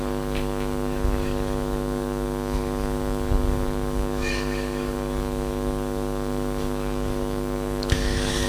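Steady electrical mains hum from the sound system, a stack of evenly spaced steady tones. A faint soft noise comes about four and a half seconds in and again near the end.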